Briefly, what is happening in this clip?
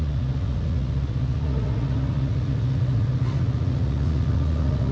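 LIRR diesel passenger train pulling out: a steady low diesel engine drone under wheel-on-rail rolling noise and intermittent clicks.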